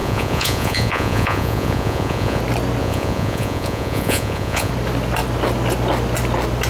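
Wooden chopsticks and a spoon clicking and tapping irregularly against bowls while someone eats and chews, with a steady low hum underneath.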